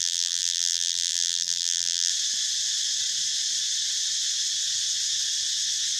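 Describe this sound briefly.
Loud, steady chorus of insects droning without a break.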